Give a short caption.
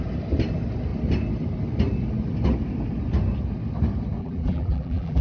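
Road-rail excavator's diesel engine running as it travels along the track over the level crossing.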